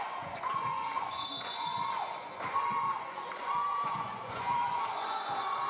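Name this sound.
crowd chant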